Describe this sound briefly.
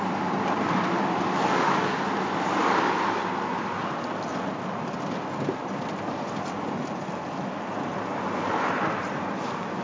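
A motor vehicle on the road: steady engine and road noise with a low drone.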